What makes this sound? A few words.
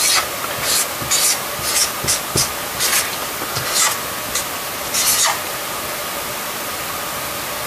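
marker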